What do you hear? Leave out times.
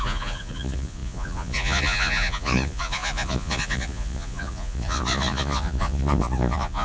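A flock of domestic geese honking again and again, many calls overlapping, as they crowd around to be fed.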